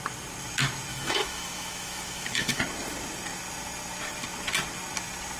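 Plastic Gigaminx puzzle pieces clicking as they are pressed into place in the mechanism: a few scattered sharp clicks, one about a second in, a small cluster a little later and another sharp one near the end.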